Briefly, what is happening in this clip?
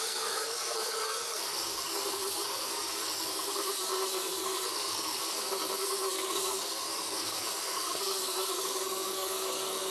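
Angle grinder running steadily with a wire cup brush that scrubs along a square steel tube, stripping rust and scale: a dense metallic hiss over the motor's whine, which wavers in pitch. The sound changes abruptly a few times.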